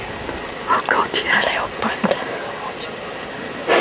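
Hushed whispering voices for about a second, starting about a second in, then a single sharp click near the end.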